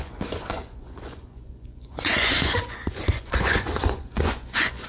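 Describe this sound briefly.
A small dog playing rough on a bed: bedding rustling and short, quick breaths from the dog.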